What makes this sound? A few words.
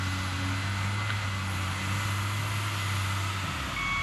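excavator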